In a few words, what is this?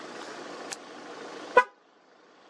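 beep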